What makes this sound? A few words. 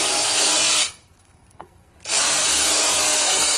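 power drill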